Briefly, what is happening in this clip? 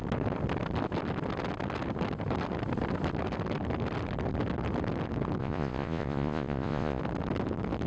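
The four-cylinder engine of a 1911 Delaunay Belleville HB4 veteran car running as the car drives.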